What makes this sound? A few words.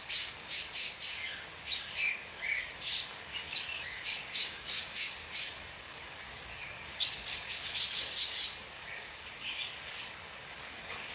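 bird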